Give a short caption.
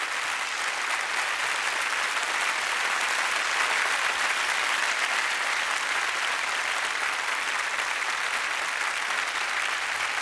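Concert audience applauding.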